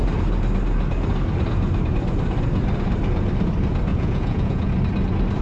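Lift of a shoot-the-chutes water ride hauling a loaded boat up the incline: a steady mechanical rumble with a low hum and a continuous clattering rattle.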